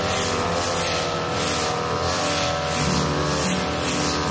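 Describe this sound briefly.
42cc two-stroke brush cutter running at high revs, its sharp metal blade cutting through thick, overgrown grass; the engine note wavers slightly as the blade meets the grass.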